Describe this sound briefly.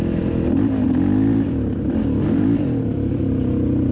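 Sport quad engine running hard along a bumpy dirt trail, its pitch rising and falling with throttle and gear changes.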